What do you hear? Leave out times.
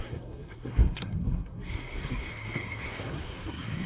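Wind on the microphone and water moving around a fishing kayak at sea.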